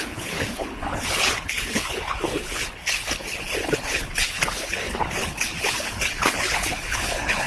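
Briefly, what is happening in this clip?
Beach ambience: small waves lapping and splashing at the shore.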